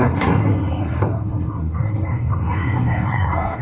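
A rooster crowing: one long call in the second half, over a steady low hum. A few short knocks come before it.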